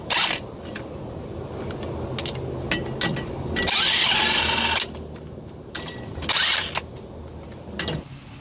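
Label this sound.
impact wrench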